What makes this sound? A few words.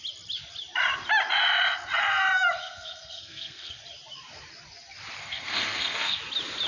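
rooster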